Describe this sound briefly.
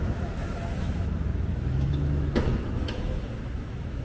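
City street traffic at a busy intersection: a steady low rumble of vehicle engines and tyres.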